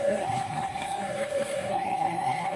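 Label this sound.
level crossing alarm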